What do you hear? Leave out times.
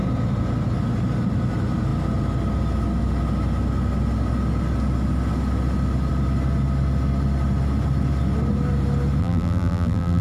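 Tractor-trailer truck on the road: steady engine and road noise.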